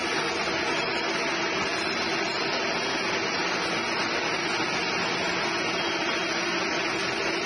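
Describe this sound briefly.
Straight-line steel wire drawing machine running: a steady mechanical hum and whir of its motors and capstan drums, with several faint held tones.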